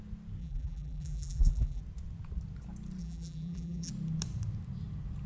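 Hands opening a plastic ink refill bottle: the cap turned and its plastic seal picked at, giving a few short scratchy clicks and crackles and one light knock about a second in. A steady low hum runs underneath.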